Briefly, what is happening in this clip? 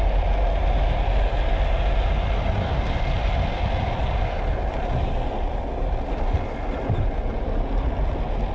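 Steady rushing road noise from a gravity speed trike coasting fast downhill: its wheels rolling on asphalt, with wind buffeting the microphone.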